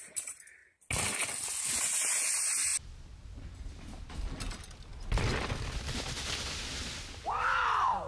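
Mountain bike on a rocky trail strewn with dry leaves: tyres crackling through the leaves, then one sharp loud knock about halfway, and a short pitched cry that rises and falls near the end.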